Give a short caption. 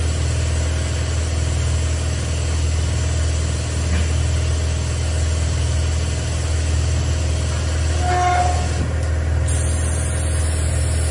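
Steady low hum of a hot melt glue unit, with a few light clicks as the handgun is handled.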